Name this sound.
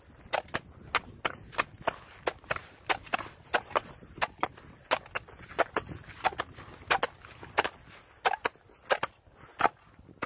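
ice chisel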